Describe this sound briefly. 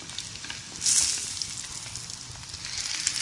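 Potato patties shallow-frying in hot oil in a pan, the oil sizzling with many small crackles and spatters.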